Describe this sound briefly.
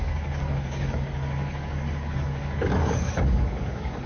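Front-loading garbage truck with a Curotto-Can arm, its diesel engine running steadily while the hydraulics work.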